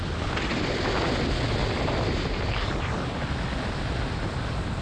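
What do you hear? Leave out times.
Wind buffeting a helmet- or body-mounted GoPro Hero 7 Black's microphone during a snowboard run: a steady loud rush with a heavy low rumble, mixed with the snowboard sliding over snow, which swells louder several times.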